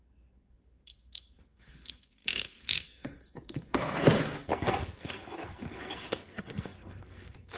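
Utility knife slicing through packing tape on a cardboard box, in sharp scraping strokes, then the flaps and plastic bubble wrap rustling as the contents are pulled out.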